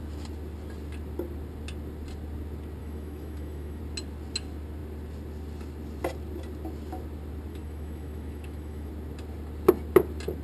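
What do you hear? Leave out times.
Wrench clicking against a brake line fitting as it is unscrewed: scattered sharp metallic clicks.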